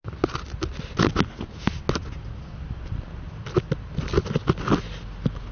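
Handling noise on a handheld camera: irregular clicks, knocks and rustles starting a moment in, the loudest a quick double knock about one and a half seconds in.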